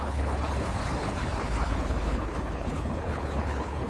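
Steady street traffic noise with a strong low rumble of passing vehicles.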